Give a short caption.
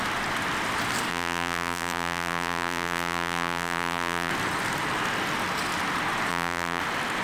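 Steady, even rushing of water, with no rise or fall.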